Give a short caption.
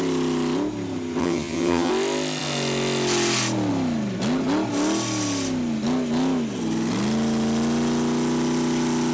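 Off-road competition 4x4's engine revving up and down repeatedly while it winches through deep mud.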